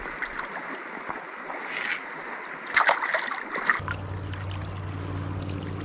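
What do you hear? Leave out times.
Creek water flowing steadily over a shallow riffle.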